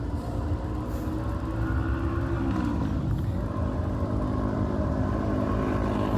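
A road vehicle's engine rumbling, its pitch dropping about two and a half seconds in and then holding steady.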